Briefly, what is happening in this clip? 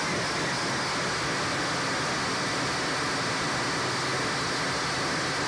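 Detroit Diesel 6-71 two-stroke inline-six diesel engine running loud and steady.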